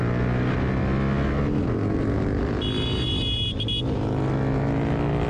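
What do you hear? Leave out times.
Motorcycle engine running on the move, its pitch rising and falling as the speed changes.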